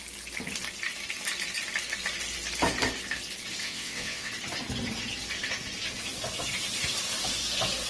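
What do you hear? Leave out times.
Chopped garlic sizzling in hot butter and olive oil in a pot: a steady frying hiss with fine crackling that slowly grows louder.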